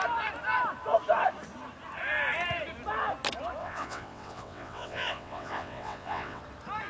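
Several voices shouting and calling out across a football pitch, words not clear, with a sharp knock a little before three and a half seconds in.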